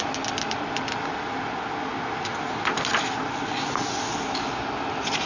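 Magazine pages being turned and handled: a few light paper ticks at the start, more about two and a half seconds in, and a soft brush of paper about three and a half seconds in as the page is laid flat.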